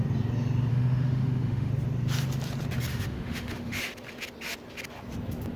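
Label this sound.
spray bottle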